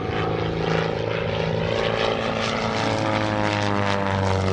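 Pitts aerobatic biplane's piston engine and propeller running steadily in flight, the pitch sliding in the second half as the plane manoeuvres.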